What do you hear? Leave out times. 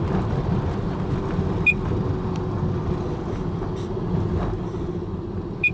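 A car driving on a highway, heard from inside the cabin: steady engine and tyre noise, the engine note slowly rising and falling, with a handful of sharp clicks scattered through.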